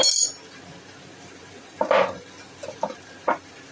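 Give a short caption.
Kitchen knife cutting broccoli on a cutting board: a few irregular sharp knocks of the blade on the board.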